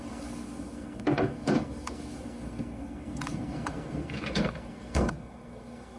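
Refrigerator freezer drawer: a ceramic plate is set down in the plastic drawer bin with a few sharp clatters and knocks, then the drawer is slid shut with a low thud about five seconds in.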